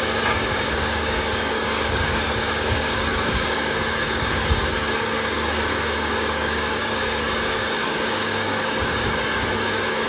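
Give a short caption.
Pressure washer running steadily, its wand spraying a high-pressure jet of water at the base of a tank.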